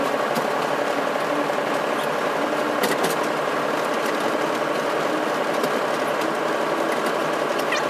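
Steady mechanical running noise of a locomotive heard inside its cab, with a couple of sharp clicks.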